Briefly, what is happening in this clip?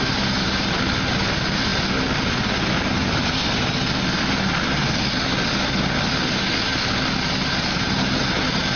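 AgustaWestland HH-101A Caesar helicopter running on the ground with its main rotor turning: a steady rumble of turbine and rotor noise, with a thin high whine over it.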